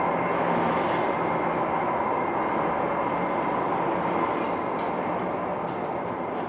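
Railway turntable turning with a steam locomotive on it: a steady mechanical rumble with a steady hum, fading slowly.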